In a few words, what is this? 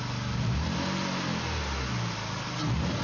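car engine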